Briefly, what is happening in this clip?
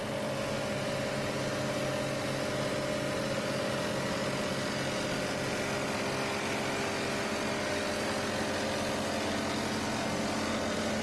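CAT 277C compact track loader's diesel engine running steadily while it pushes a front-mounted grader blade through loose soil, growing gradually louder as the machine comes closer.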